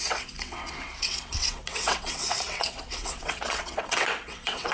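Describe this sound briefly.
Raw oysters being shucked with a short oyster knife: the blade scrapes and grates against the shell, with irregular clicks and clacks as the shells are pried apart and knock together.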